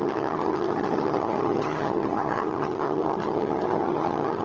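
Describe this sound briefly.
Big Thunder Mountain Railroad mine-train roller coaster heard from on board, climbing its lift hill: a steady, loud rattle of the train and the lift track with no letup.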